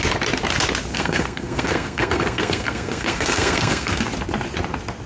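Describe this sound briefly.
Paper takeout bag rustling and crinkling as it is handled and opened.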